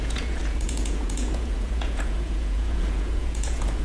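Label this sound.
computer keyboard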